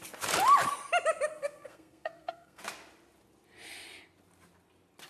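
Paper bag rustling, then a short burst of quick, high-pitched giggling laughter.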